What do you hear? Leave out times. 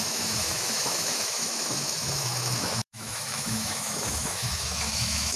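Slices of aubergine frying in hot oil in a kadai, with a spatula moving them about.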